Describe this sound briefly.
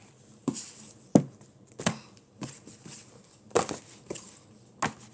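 Paperback books being set down one by one onto a stack.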